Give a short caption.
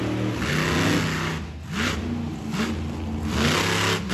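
Monster truck engines revving hard, the pitch climbing and dropping again and again, with repeated sharp bangs and crunches as the trucks drive onto and crush a row of junk cars.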